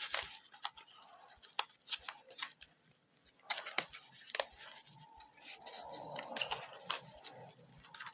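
Pokémon trading cards and a clear plastic card sleeve being handled: scattered soft scratches and clicks of plastic and card as a card is slid into the sleeve.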